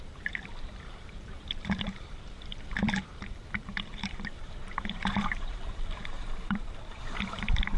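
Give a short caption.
Pool water lapping and sloshing against a waterproof camera held at the surface, with irregular small splashes and knocks.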